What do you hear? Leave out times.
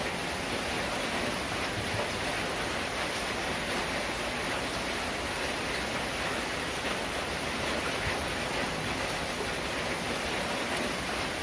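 Steady rain falling on a corrugated zinc (seng) roof, an even hiss that keeps the same level throughout.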